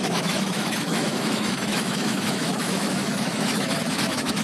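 Road traffic noise: motorcycles and a bus moving slowly past, heard as a steady wash of engine and tyre noise.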